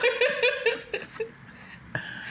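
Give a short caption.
A person laughing.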